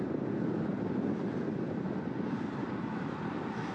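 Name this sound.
wind noise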